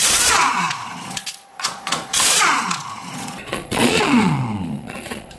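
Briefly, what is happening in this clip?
Pneumatic impact wrench spinning off wheel lug nuts: five short bursts, each dropping in pitch as the tool winds down.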